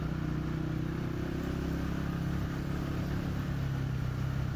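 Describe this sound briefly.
Honda motorcycle engine running under way.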